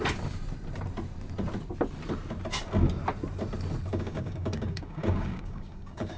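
Scattered clicks and rattles of hand work on electrical wiring: insulated ring terminals being handled and a ratcheting crimping tool closing on them, over a steady low hum.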